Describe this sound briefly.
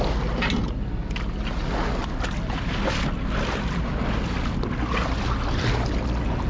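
An engine running at a steady speed under way, with wind buffeting the microphone in gusts.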